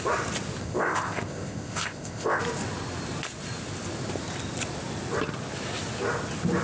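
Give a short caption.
Corn husks being torn and stripped from an ear of corn by hand: a series of irregular crackling, rustling tears.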